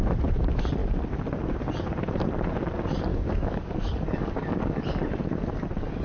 Flags Near Wharf, Goolwa, South Australia - Flags Near Wharf
While at Middleton for a few days, Kerry & I stopped in at Goolwa. Since it was a bit too windy for recording anything quiet, I decided to try recording the blowing flags outside the Goolwa Information Centre.
Between vehicles driving into the car park, just to the right of the flags, and over the nearby Hindmarsh Island bridge, I managed to get some usable sound.
Recorded using a pair of Audio Technica 3032's on a Schneider disk directly into a Sound Devices 702 recorder.
Recorded at 10:30am on Monday 22 December 2008